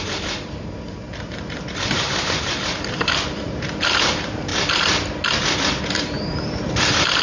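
Camera shutters firing in rapid bursts: several short runs of quick clicks, each well under a second, over a faint steady hum.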